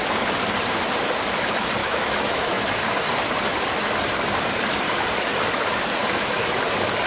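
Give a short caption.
Small stream spilling in a narrow cascade over rocks into a shallow pool: a steady, even rush of splashing water.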